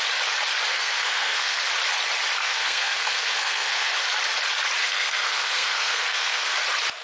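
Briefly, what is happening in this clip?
Steady rain falling in a forest.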